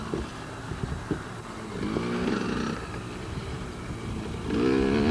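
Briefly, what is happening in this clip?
Motocross motorcycle engines running and revving.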